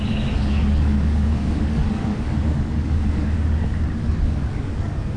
Srednja ekonomska in trgovska šola, Nova Gorica, Slovenija - Sprehod po srednji ekonomski in trgovski šoli
Corridor small talk.
Srednja ekonomska in trgovska šola Nova Gorica
Nova Gorica, Slovenia, 7 June 2017